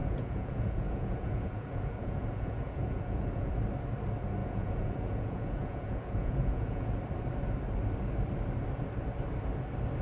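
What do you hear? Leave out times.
Steady drone of a car moving at speed on a highway: engine and tyre noise, with a faint steady hum.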